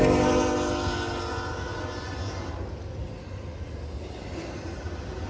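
Locomotive horn sounding as a train passes, its chord dropping in pitch right at the start and fading out about two and a half seconds in. A steady low rumble of the train rolling by continues underneath.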